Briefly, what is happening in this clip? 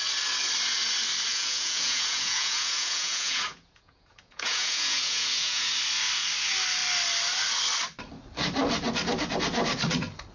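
DeWalt cordless circular saw cutting through a laminated wooden boat keel, trimming off the excess stock.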